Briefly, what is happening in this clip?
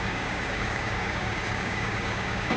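Sawmill machinery running steadily with an even engine-like hum.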